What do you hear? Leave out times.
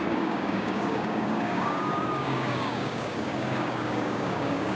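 A pack of sportsman stock cars racing flat out on a paved short oval: several engines running together in a loud, steady drone whose pitch wavers as the cars pass.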